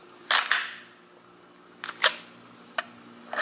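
ESEE-3 fixed-blade knife handled in its stiff plastic belt sheath, which holds the blade with a tight snap-in fit: a scrape about half a second in, a few sharp clicks, and another scrape near the end.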